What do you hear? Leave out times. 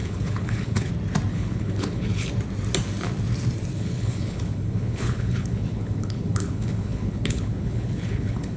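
A sponge scrubbing through thick, wet Lemon Comet cleanser paste mixed with Pine-Sol.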